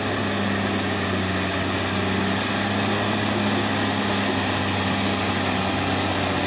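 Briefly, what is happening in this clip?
Caterpillar D6R XL bulldozer's diesel engine running steadily at working revs.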